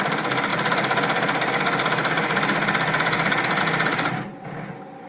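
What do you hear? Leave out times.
Brother multi-needle embroidery machine running steadily as it stitches lettering onto a stocking cuff.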